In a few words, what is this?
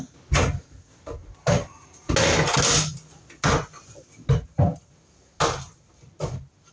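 hammer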